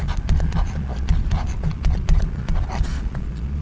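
Stylus writing on a drawing tablet: quick scratchy strokes and light ticks as letters are written.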